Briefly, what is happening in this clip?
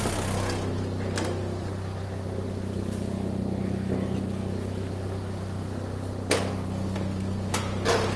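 Forklift engine idling steadily, with a few sharp knocks.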